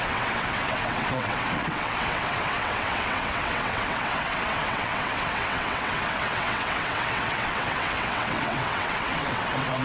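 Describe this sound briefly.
Heavy rain falling steadily, a loud, unbroken hiss with no let-up.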